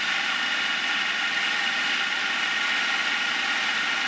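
Food processor motor running steadily, blending roasted cauliflower, turnips and onions into a thick, chunky mash: a steady whine over a whirring rush.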